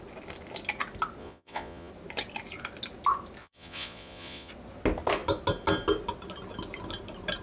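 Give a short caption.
Kitchen prep sounds: scattered clinks and taps of utensils against glass and dishes.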